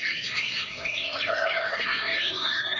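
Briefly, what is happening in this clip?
White-rumped shamas singing in a songbird contest: a dense, overlapping run of quick chirps, squawks and whistles from several caged birds.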